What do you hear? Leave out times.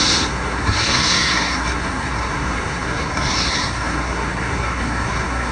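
Chip carving knife working in wood: a few light clicks and several short, scratchy slicing strokes over a steady low background hiss.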